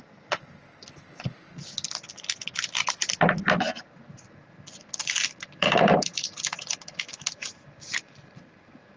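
Trading cards and clear plastic card holders being handled: scattered clicks and crinkling plastic, with two louder rustles about three and five and a half seconds in.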